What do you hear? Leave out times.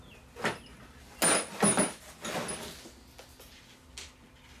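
Plastic socket-set case being handled and shut.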